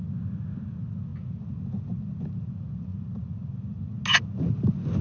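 A camera shutter sound, a single short click about four seconds in, as a photo is taken, over a steady low rumble.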